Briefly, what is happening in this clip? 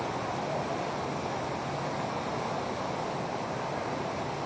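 Steady rushing of a waterfall pouring into a rock pool, an even wash of water noise with no change in level.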